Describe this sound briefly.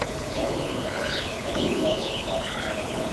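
Small birds chirping.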